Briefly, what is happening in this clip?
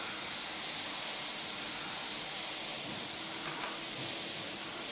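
Airbrush hissing with compressed air.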